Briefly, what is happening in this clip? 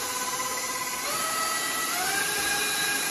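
Electric stand mixer running with its paddle, creaming butter and sugar.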